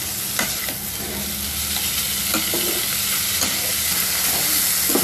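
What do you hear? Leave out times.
Boiled banana flower being stir-fried with spices in a pan: a steady sizzle, with a spatula scraping and knocking against the pan.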